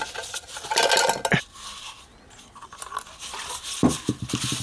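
Handling noise from a steel gun magazine being worked apart by hand: scrapes and light metallic clicks about a second in, then a sharp knock about four seconds in followed by a few quick ticks.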